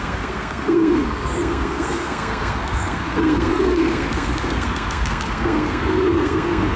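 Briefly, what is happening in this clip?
Feral pigeons cooing over and over.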